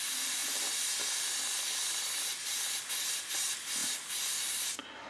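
Mr. Hobby PS267 airbrush spraying lacquer thinner on compressed air: a steady hiss that stutters several times in the second half and cuts off about four and a half seconds in. It is a final flush of clean thinner to show that the freshly cleaned airbrush sprays no paint.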